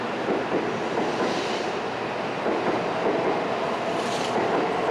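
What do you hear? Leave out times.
N700A Shinkansen train accelerating out of the station past the platform: a steady rush of wheels on rail and running gear, with a few sharp clicks.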